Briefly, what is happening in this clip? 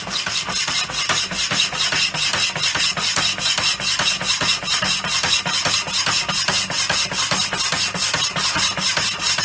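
Manchester Rapidor power hacksaw running, its blade cutting through steel flat bar: a steady, rhythmic rasp of the teeth on each stroke over a low, steady hum.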